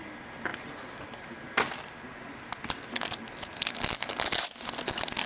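Foil wrapper of a 2011 Certified football card pack crinkling and crackling as it is picked up and torn open: a light click and a single crackle early on, then dense crinkling from about three seconds in, growing louder.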